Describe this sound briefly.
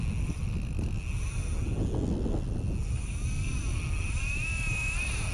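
Fishing reel drag whining and buzzing as a hooked fish runs line off the spool, the high wavering whine breaking off and restarting a few times. Wind rumble on the microphone underneath.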